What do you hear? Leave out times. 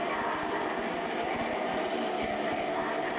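Extreme metal band playing live at full volume: distorted guitars, drums and keyboards in one loud, continuous wall of sound.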